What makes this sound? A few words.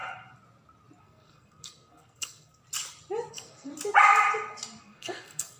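dog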